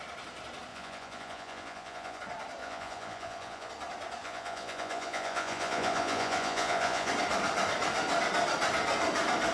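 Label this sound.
steam train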